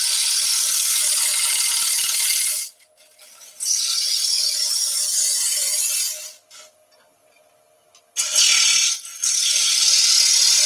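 A 3/8-inch bowl gouge taking light pull cuts across the face of a sycamore platter spinning on a wood lathe at about 1,200 rpm: a loud, hissing rasp of shavings coming off in three passes. There are two short near-silent pauses, about two and a half and six and a half seconds in, where only the lathe's faint steady hum is left.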